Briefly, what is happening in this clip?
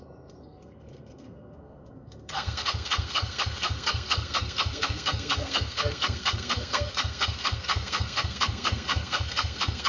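Benelli Velvet scooter engine.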